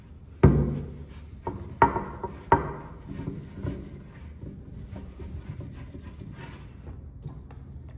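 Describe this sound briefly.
A series of irregular knocks and taps on wood, about eight in all, with rubbing and handling sounds between them.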